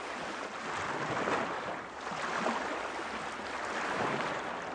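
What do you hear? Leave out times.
Waves washing.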